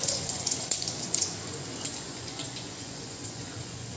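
Cumin seeds, cloves and asafoetida sizzling in hot oil in a kadhai (a tadka), a steady hiss with scattered small crackling pops that slowly dies down as the seeds cook.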